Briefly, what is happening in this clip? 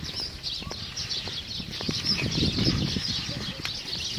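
Footsteps on a dirt path, a steady run of irregular scuffs and knocks, with small birds chirping now and then.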